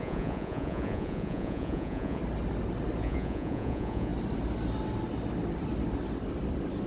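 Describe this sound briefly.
A steady low rumble of background noise, unbroken and even in level.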